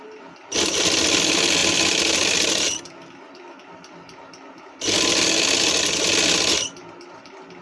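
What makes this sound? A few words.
sewing machine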